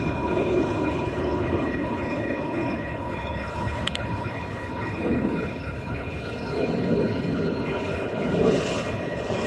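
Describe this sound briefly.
Freight train of autorack cars rolling past, with the continuous rumble of steel wheels on the rails. A steady high ringing tone runs under it, and short hissing swells come and go.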